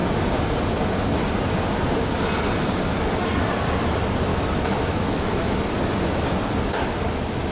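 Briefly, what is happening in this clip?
Escalator running with a steady mechanical hum and noise, broken by a few sharp clicks.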